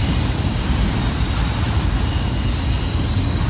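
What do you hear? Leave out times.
Freight train of enclosed autorack cars rolling past, with a steady low rumble of wheels on rail.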